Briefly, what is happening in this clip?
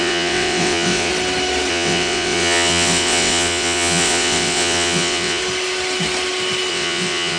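Electric hand mixer running at a steady speed, its beaters whipping a thick ice cream base in a glass bowl.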